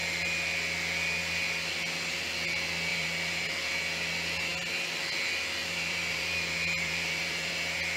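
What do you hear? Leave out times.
Random orbital sander with its dust-extraction hose attached, running steadily at a constant pitch while sanding an acrylic glass panel with an 800-grit disc.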